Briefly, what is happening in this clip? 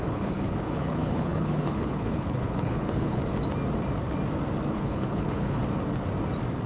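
Vehicle engine running steadily with a faint whine.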